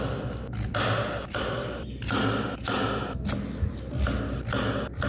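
Kitchen knife cutting peeled new potatoes into large chunks on a plastic cutting board. The blade knocks sharply on the board about two times a second, unevenly spaced.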